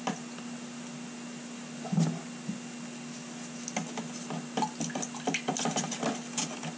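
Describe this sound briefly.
Small steel revolver parts and gloved fingers clicking and tapping on a paper-covered workbench.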